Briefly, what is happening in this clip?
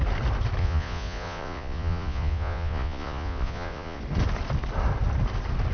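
Wind buffeting an action camera's microphone as a mountain bike descends a rough dirt trail at speed, with the tyres running over dirt and stones and frequent clatters and knocks of the bike over bumps.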